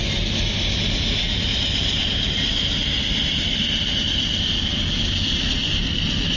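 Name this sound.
freight train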